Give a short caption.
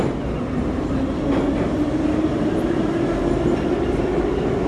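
Em-501-series (81-501/502/503) metro car pulling away from a station, heard from inside the car.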